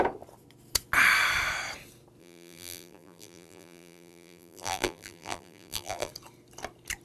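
A glass clicks down on the table, then comes a loud breathy exhale after a shot of liquor. From about four and a half seconds in comes close-miked chewing of mideodeok (stalked sea squirt), a run of short wet clicks and smacks several times a second.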